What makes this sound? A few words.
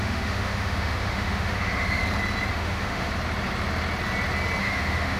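diesel train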